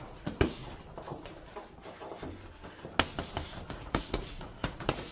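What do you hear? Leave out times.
Gloved punches landing on a hanging heavy bag.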